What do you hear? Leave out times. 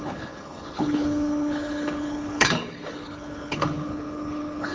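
Geka 80-tonne hydraulic steelworker punching holes in steel plate.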